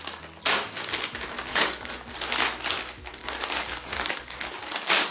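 Black plastic mailer bag crinkling and rustling in irregular bursts as it is handled and opened.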